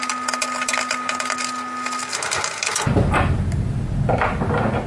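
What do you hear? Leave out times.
Hobby knife scraping and shaving the edge of a rectangular cut-out in a plastic enclosure panel.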